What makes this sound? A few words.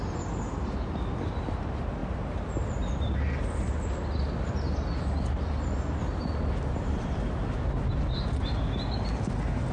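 birds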